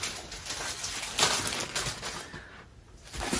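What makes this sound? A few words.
paper rustling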